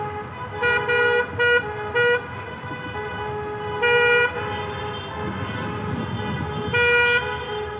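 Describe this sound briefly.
Car horns of a driving convoy honking, many short and longer toots from several cars overlapping over traffic noise.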